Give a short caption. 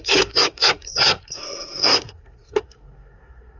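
Cordless drill driving screws in four short runs, a high motor whine each time, with bursts of clicking as it runs and as each screw seats against the clutch, which is set low so it does not over-torque.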